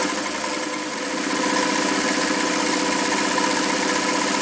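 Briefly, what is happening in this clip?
A restored Elna 31C Special electric sewing machine sews through fabric: its motor and needle mechanism run steadily with a fast, even stitching rhythm. It slows briefly several times between runs.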